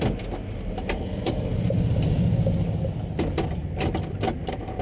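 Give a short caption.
Repeated clicks and knocks from the inside handle and latch of a VW Beetle's door, worked again and again because the broken lock won't let the door open.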